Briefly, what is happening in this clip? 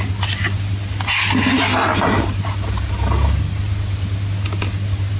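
Glossy photobook pages being turned and a fold-out page opened by hand: short paper rustles and slides.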